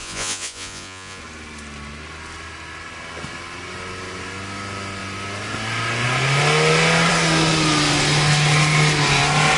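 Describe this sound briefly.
Engine of a custom-built LuAZ off-road vehicle driving a muddy bog track.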